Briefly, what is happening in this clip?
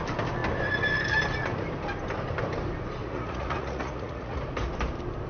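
Miniature railway train rolling past, its wheels clicking over the rail joints.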